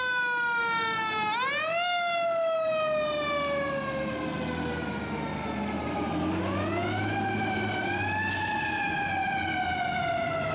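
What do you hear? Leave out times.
Fire engine siren wailing on a 1995 KME pumper responding to a call.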